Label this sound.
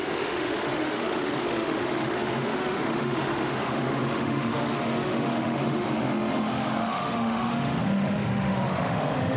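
race car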